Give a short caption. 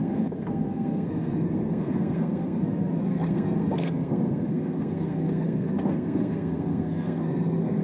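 Motorboat engines running steadily with a low hum.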